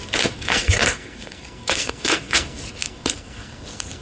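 A deck of tarot cards shuffled by hand: short, irregular bursts of cards slapping and riffling together.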